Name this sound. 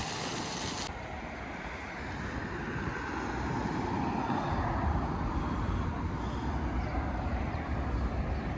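street traffic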